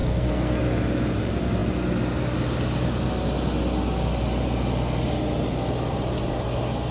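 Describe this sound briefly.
A motor running steadily, a low even hum with a faint hiss above it.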